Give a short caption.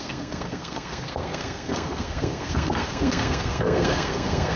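Audience applauding.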